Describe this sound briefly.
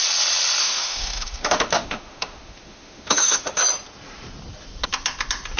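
Cordless power ratchet spinning out the 13 mm bolts of an oil filter housing.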